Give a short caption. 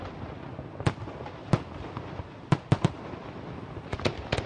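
Aerial firework shells of a professional display bursting in quick succession, with many sharp bangs.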